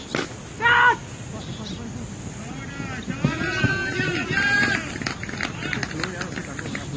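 A cricket bat strikes the ball with one sharp crack less than half a second in, followed half a second later by a short, high shout. Faint voices of players carry across the open ground after that.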